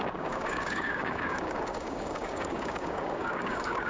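Mountain bike coasting fast down a dirt trail: steady tyre and wind noise, with the rear hub's freewheel ratchet buzzing as a whine that falls in pitch near the end as the bike slows.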